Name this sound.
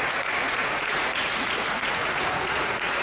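crowd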